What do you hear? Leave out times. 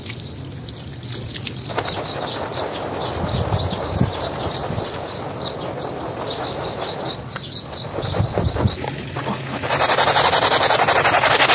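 A stiff brush scrubbing a wet, soapy rug by hand.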